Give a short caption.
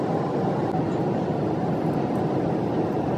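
Airliner cabin noise during takeoff.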